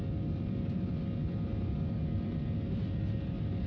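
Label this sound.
jet engine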